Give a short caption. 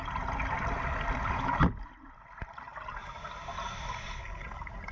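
Scuba diver breathing through a regulator underwater.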